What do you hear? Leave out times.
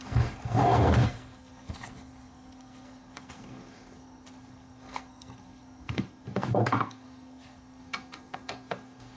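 Clicks, taps and knocks of hands and tools on the plastic case of a Technics RS-M275 cassette deck as its knobs and front panel are worked off.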